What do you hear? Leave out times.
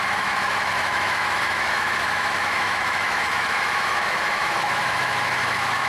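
2004 Yamaha V Star 650 Classic's air-cooled V-twin starting with a loud burst.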